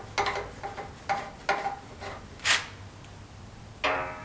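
A metal band saw's bow being lowered on its pivot: a regular series of light metallic clicks, a little over two a second, then a short swish. About four seconds in comes a metallic clank with ringing as the bow comes down.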